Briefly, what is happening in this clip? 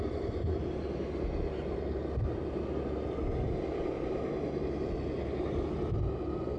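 Traxxas TRX-4 scale RC crawler's electric motor and geared drivetrain whirring steadily as it creeps over wooden planks, with a few dull low thumps as it moves across the boards.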